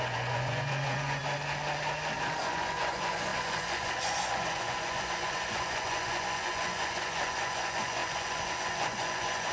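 Heated kitchen-robot blender running at high speed, puréeing cooked chestnuts into a smooth cream: a steady motor whine that creeps slightly up in pitch.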